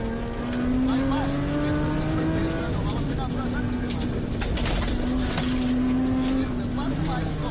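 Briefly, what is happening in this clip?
Rally car engine revving hard through the gears on a gravel stage, heard from inside the cabin. The pitch climbs and drops back at each gear change, over a constant rumble of tyres on gravel and sharp clicks of stones striking the car.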